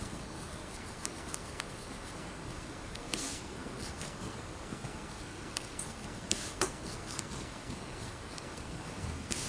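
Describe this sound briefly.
Fine-tipped pen scratching and tapping on paper in short, quick strokes as small stars and lines are drawn; faint, with a few sharper ticks scattered through.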